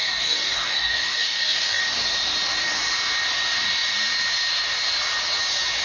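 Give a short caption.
Boeing 757-200's Rolls-Royce RB211 jet engines running as the airliner rolls along the runway after landing.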